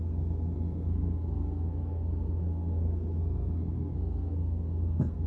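A steady low hum, with a single knock about four and a half seconds in as a stainless steel tumbler is set down on a table.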